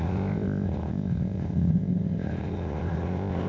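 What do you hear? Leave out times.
Trail motorcycle engine revving up and down under throttle.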